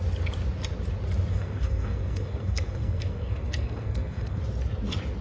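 Eating sounds at a meal: scattered light clicks of tableware and chewing, over a steady low rumble.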